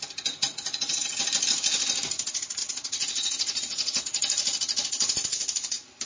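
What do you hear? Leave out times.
Wood lathe spinning a firewood blank while a hand turning tool cuts it down to a cylinder: a loud, rapid chattering rasp of steel cutting wood.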